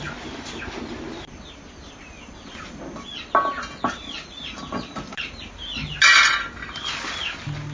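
A metal pan on a wood-fire stove clanks with a short ring about three and a half seconds in. About six seconds in, raw peanuts are poured into the dry pan with a brief, loud rattle. Birds chirp in the background throughout.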